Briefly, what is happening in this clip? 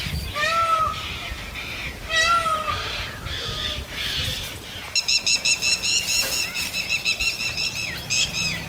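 Birds calling among bare trees.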